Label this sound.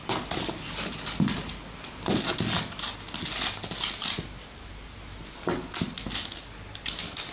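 cat toy ball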